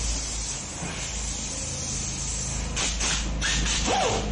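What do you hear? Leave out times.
A steady air hiss.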